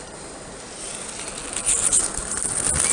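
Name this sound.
rustling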